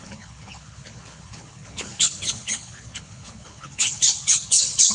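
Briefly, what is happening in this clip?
Baby macaque crying in a series of short, high-pitched squeals.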